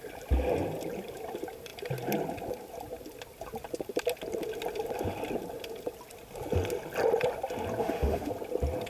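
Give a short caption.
Sea water heard underwater, muffled.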